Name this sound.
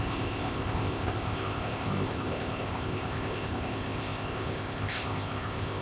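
lathe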